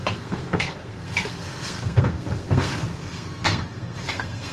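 Metal spatula scraping and knocking against a wok while pork slices and pao chai are stirred, a stroke about every half second.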